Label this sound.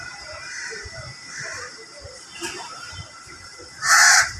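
animal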